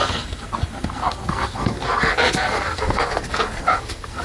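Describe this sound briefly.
Two Carpathian Shepherd dogs play-fighting: heavy panting mixed with irregular scuffles and short knocks as they wrestle.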